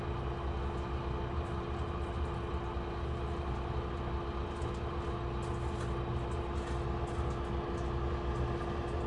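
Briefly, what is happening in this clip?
Mercedes-Benz O560 Intouro bus's diesel engine idling with a steady, even hum while the bus stands at a stop, heard from inside the passenger cabin.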